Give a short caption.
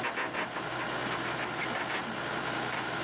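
Al-Jon Model 400 logger/baler running steadily as its hydraulic cylinder pushes the ram across the baling chamber, with scattered metallic clicks and knocks.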